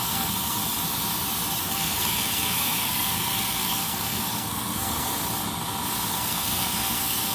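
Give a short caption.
Airbrush spraying paint onto a pinball machine cabinet: a steady, unbroken hiss of compressed air.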